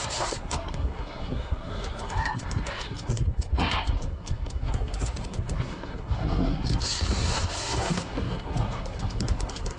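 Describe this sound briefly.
Wind rumbling steadily on the microphone over open sea.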